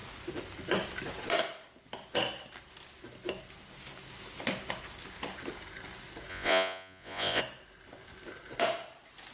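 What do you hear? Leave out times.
Handling clatter and sharp plastic clicks from a battery-powered rotating display turntable, worked from underneath while its battery is fitted. About five loud clicks come spread out over a soft rattle and rubbing.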